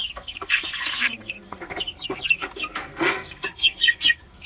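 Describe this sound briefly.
A flock of 38-day-old Silver Laced Wyandotte chicks calling constantly, many short high cheeps overlapping.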